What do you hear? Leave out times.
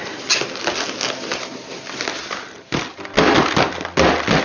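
Paper towel rubbed briskly over the outside of a clear latex balloon, a dry scratchy rubbing that builds static so the confetti inside clings to the walls.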